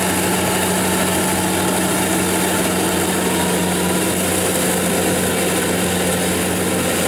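Kubota DC70 combine harvester running steadily under load while it cuts and threshes rice, a constant engine drone with the rattle of the machinery.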